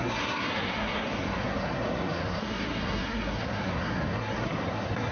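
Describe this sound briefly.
Steady drone of machinery in a large factory hall.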